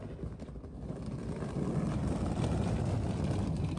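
Rolling suitcase wheels clattering over paving stones, growing louder about two seconds in.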